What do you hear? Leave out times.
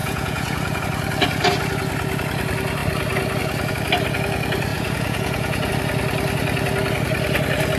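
Kubota RT120 single-cylinder diesel engine of a walk-behind tractor running steadily under load as it drives its cage wheels through paddy mud.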